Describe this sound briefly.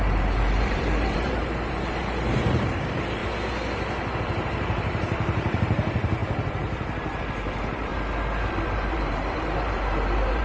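Steady engine rumble and road noise of a moving vehicle heard from on board.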